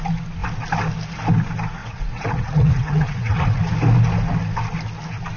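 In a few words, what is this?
canoe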